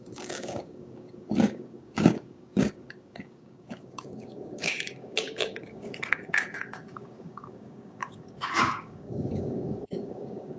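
Several crisp crunches, then a quick run of small cracks and taps as an egg's shell is cracked and pulled apart over a glass bowl.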